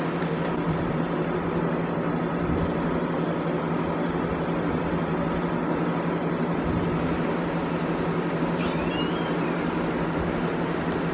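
Steady low mechanical hum over a constant rumbling noise, with a faint high chirp about nine seconds in.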